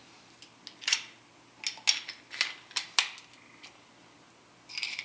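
Sharp metal clicks and clinks of a small hand wrench on the oil burner's pump bolts: about half a dozen irregular clicks in quick succession, then another short cluster near the end.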